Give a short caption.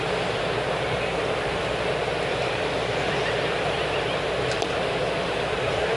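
Ballpark crowd ambience: a steady murmur of many voices, broken by a few sharp knocks.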